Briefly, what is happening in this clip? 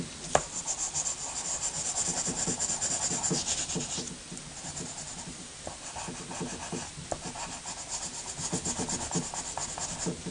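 Pencil rubbing and scratching steadily across paper as the drawing is shaded, over a steady low hum, with a few sharp ticks.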